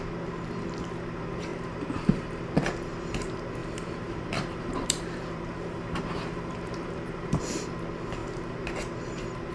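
A fork stirring and lifting sauced fettuccine noodles in a bowl: soft squishing with a few light clicks of the fork against the bowl, over a steady low hum.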